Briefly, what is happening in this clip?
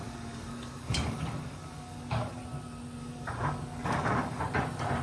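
John Deere excavator running with a steady engine hum, broken by several sharp, irregular cracks and crunches of branches and brush breaking as the machine works through the vegetation.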